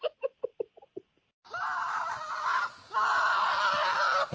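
A cat giving a quick run of about ten short calls. Then, from about one and a half seconds in, a horse makes a loud, hoarse, drawn-out call in three long stretches.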